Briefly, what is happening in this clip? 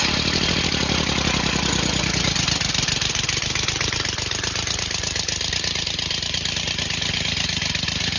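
Homemade three-cylinder compressed-air engine driving a lawnmower body on 150 PSI, a steady run of rapid exhaust puffs.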